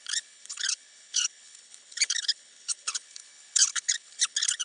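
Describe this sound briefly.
Short, high, scratchy rasps and squeaks in irregular bursts as a hard drive is worked loose and peeled off the Velcro strips holding it down.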